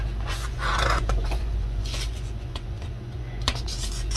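Glossy magazine page being turned by hand: soft paper rustling and rubbing, loudest about a second in, with a few light taps near the end over a faint steady low hum.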